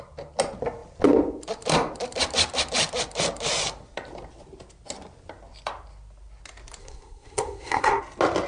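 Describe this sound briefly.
Clicks, knocks and a quick run of sharp ticks as a screw gun takes out the screws holding spiral window balances at the top of a tilt-window frame.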